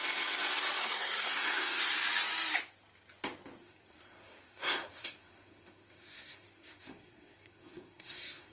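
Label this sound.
electric drill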